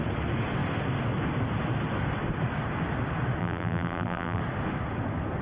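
Roller coaster ride noise: a steady, loud rush of wind over the microphone mixed with the rumble of the cars on the track.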